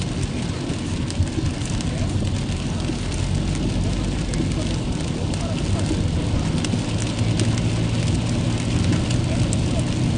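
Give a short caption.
Steady low rumble of a car's engine and tyres on a wet road, heard from inside the cabin while it creeps through traffic in the rain, with rain and the windscreen wiper on the glass.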